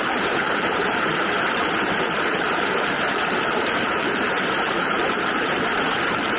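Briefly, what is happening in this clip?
Shallow rocky stream running over stones: a steady hiss of flowing water.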